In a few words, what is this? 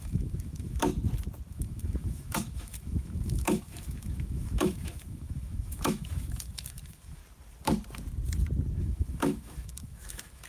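axe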